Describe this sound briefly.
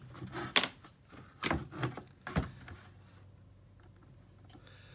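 Utility knife blade cutting through the wall of a plastic bucket: an irregular run of sharp clicks and ticks as the blade punctures and works around a small hole.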